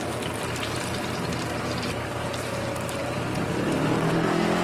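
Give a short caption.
Battered apple-jam sandwiches deep-frying in a large wok of hot oil, a steady sizzle and bubbling.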